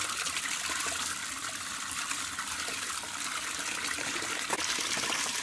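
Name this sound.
water tap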